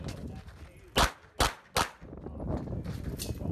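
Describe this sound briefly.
Competition gunfire from a shotgun and an AR-15 rifle shooting at steel targets: dozens of sharp shots at irregular spacing, some in quick pairs and triplets, with a low rumble between them.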